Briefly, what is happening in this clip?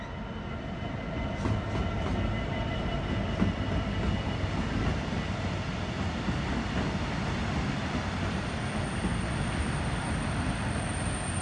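Class 66 diesel-electric locomotive, with its two-stroke V12 diesel running, draws a train of loaded china clay hopper wagons slowly past, its rumble growing louder as it comes near.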